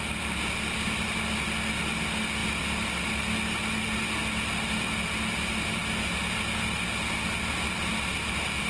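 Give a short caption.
Cessna 172's engine and propeller running steadily in level flight, heard from a camera mounted on the wing, with wind rushing over it.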